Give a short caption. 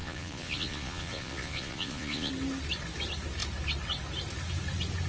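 A group of young chicks peeping continually while they feed.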